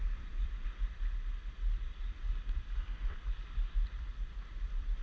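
Wind buffeting the microphone in an uneven low rumble, over a steady hiss of small waves lapping around a stand-up paddleboard on open sea.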